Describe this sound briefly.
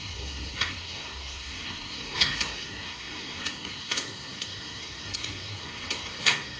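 Glass marbles running on a steel-wire marble run, with irregular sharp clicks and clacks as they drop onto the rails and the wooden lever and knock against one another.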